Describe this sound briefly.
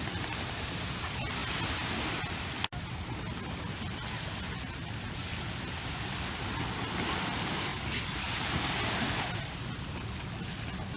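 Steady rushing hiss of ocean surf on the beach.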